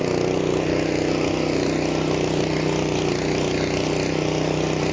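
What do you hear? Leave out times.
Earthquake Victory rear-tine tiller running at full throttle as its tines dig into hard ground on a first pass.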